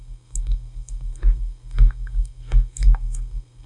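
Light, irregular clicks and taps from handwriting on a computer screen with a pointing device, over a faint steady low hum.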